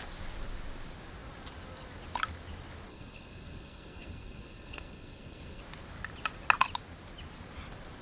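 Long wooden poles being handled and shifted over leaf litter, a rustle and scrape about half a second in, then a few sharp wooden clicks and knocks, with a quick cluster of them about six and a half seconds in.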